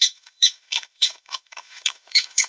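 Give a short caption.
Lop-eared rabbit chewing a baby carrot.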